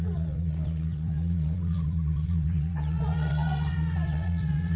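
A rooster crows once, a long call starting about three seconds in, over a steady low hum, with a few short bird chirps before it.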